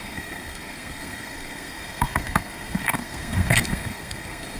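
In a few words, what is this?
kayak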